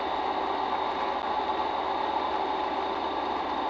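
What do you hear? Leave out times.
Cab interior of a Land Rover Defender 90 TD5 on the move: its five-cylinder turbodiesel runs steadily at cruising speed under a constant drone of road and wind noise.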